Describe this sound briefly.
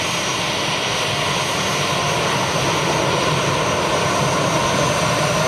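Airbus A320-214's twin CFM56-5B turbofan engines at taxi power: a steady jet whine with several fixed tones, growing steadily louder as the airliner rolls closer.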